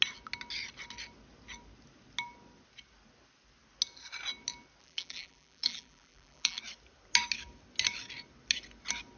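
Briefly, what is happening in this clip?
Metal spoon stirring cocoa powder into milk in a ceramic bowl, clinking irregularly against the bowl's sides, each clink ringing briefly.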